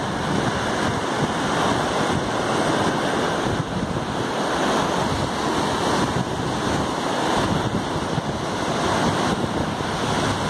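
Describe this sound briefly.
Surf breaking and washing up a sandy beach, a steady wash that swells louder as each wave comes in, with wind buffeting the microphone.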